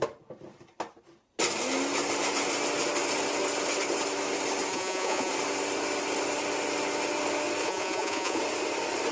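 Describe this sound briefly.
Electric spice grinder's motor running as it grinds pieces of dried kelp into powder.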